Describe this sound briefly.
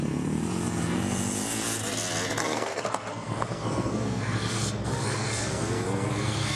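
First-generation Ford Bronco's engine revving hard under load as the 4x4 climbs a soft sand dune.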